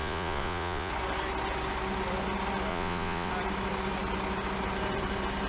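The engine of a boom truck running steadily while it powers the raised aerial boom, a low even hum whose pitch steps up a little about one and a half seconds in.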